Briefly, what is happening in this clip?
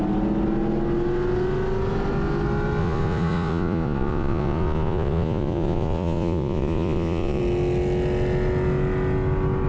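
Audi S3's turbocharged four-cylinder accelerating hard through the gears, heard from inside the cabin.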